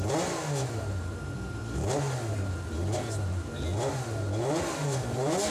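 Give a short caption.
A BMW M3 rally car's engine heard from inside the cabin.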